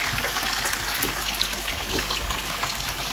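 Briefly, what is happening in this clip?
Food deep-frying in hot oil.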